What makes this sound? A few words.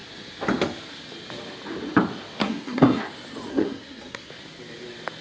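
car hood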